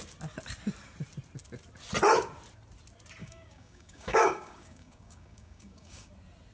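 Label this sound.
dog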